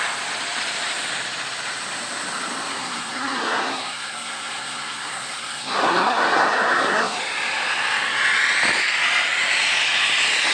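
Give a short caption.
Gravity-feed compressed-air paint spray gun hissing as it sprays paint onto a steel car wheel, the hiss getting louder and shifting in pitch in long stretches.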